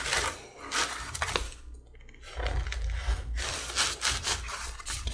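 Round knife slicing through 4–5 oz holster leather: a series of short scraping cuts, with a longer drawn cut in the middle, cutting the corners out from punched holes.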